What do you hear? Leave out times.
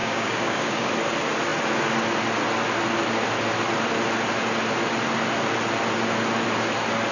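R160 subway train standing at the platform with its doors open, its air-conditioning and auxiliary equipment giving a steady whirring hum with a constant low tone.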